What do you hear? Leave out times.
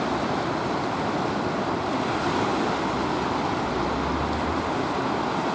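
Surf breaking and washing in: a steady rushing noise of churning water.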